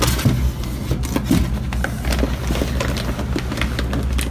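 Plastic fish-shipping bags and packing rustling and clicking as hands rummage inside a styrofoam shipping box, with a sharper knock about half a second in and another about one and a half seconds in.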